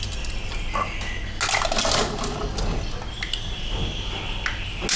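Boiled balut (fertilized duck egg) shells being cracked and peeled off by hand: small crackling clicks, a longer crunching crackle about two seconds in, and one sharp click near the end.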